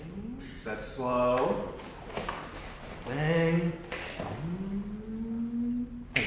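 Three drawn-out shouted voice calls. The longest is held for about a second and a half, rising and then steady in pitch. Just after it comes a single sharp slap or clap, the loudest sound.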